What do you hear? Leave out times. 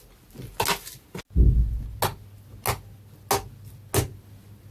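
Thick brown slime being squeezed, poked and stretched by hand, giving irregular sticky crackles, clicks and small pops.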